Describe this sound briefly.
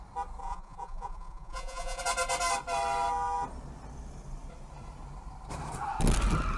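Car horn honking in traffic.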